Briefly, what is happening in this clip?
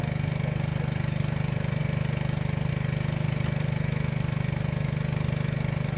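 Water-pump engines running steadily with a low, even hum, drawing water to irrigate fields dried out by a long drought.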